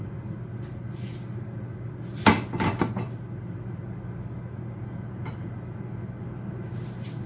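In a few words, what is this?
dish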